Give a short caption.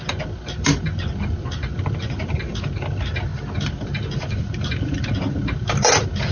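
Small metallic clicks and taps of a tool working the nuts that hold a clock movement's plate.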